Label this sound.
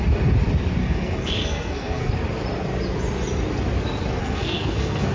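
traffic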